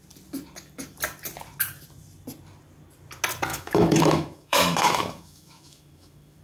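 Small wet clicks of a baby monkey sucking at the teat of a small plastic feeding bottle, then two louder bursts of rustling handling noise about three and a half and four and a half seconds in, the louder of the sounds.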